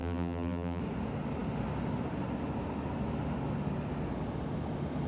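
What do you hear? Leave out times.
Urban street noise.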